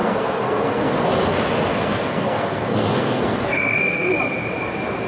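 Ice-rink game noise: blades scraping the ice with players' and spectators' voices mixed in, and a few short hissing strokes. About three and a half seconds in, a steady high whistle starts and holds for about two seconds.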